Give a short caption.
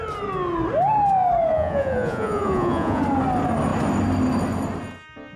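Fire truck siren on a ladder truck, its pitch falling steadily.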